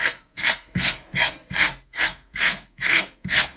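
A wire-pin hand brush drawn repeatedly through a lock of mohair fibre: about ten quick scratchy strokes, roughly two and a half a second.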